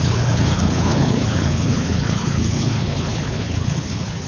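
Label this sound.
background noise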